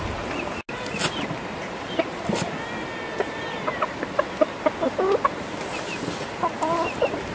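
Chickens (hens and roosters) clucking with many short calls while feeding, with a few sharp clicks near the end.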